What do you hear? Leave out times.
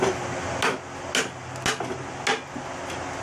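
A hand-forged spring-steel billhook chopping again and again into a hardwood branch.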